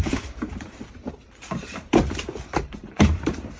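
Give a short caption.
Sneakers and cardboard shoe boxes being handled and set down: a series of knocks and thuds with soft rustling between them.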